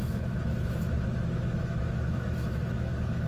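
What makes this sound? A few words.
vehicle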